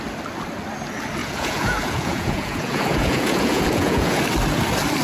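Splashing of a person swimming through shallow seawater, kicks churning the surface, over the wash of small ocean waves. The splashing grows louder about three seconds in.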